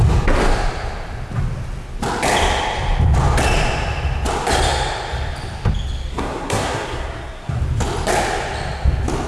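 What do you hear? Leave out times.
Squash rally.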